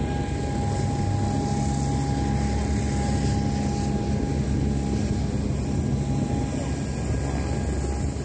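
Aircraft engine running steadily: a constant loud drone with a steady high whine.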